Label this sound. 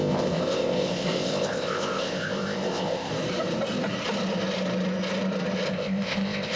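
truck engine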